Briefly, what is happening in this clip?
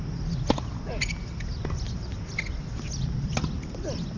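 Tennis rally on a hard court.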